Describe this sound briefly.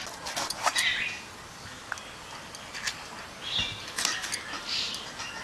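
A green bell pepper being cut against the upright blade of a boti: a few faint crisp snaps and clicks as the blade goes through. Small birds chirp now and then in the background.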